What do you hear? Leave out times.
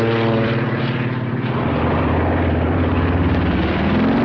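Propeller airplane engines running loudly through stunt flying, their pitch rising and falling several times as the planes dive, climb and swing past.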